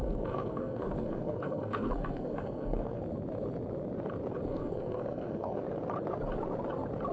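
Underwater sound picked up by a submerged camera: a dense, low rushing of water with many small irregular clicks over it.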